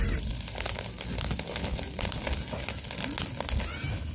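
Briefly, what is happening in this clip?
Irregular crinkling and rustling, broken by scattered sharp clicks.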